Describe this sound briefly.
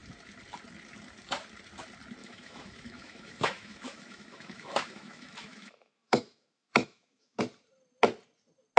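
A few scattered knocks over a steady hiss.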